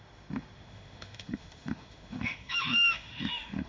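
Pigs grunting in short, regular low grunts, a few a second, as they root in the dirt. A higher-pitched call lasting about a second rises over the grunts about two and a half seconds in.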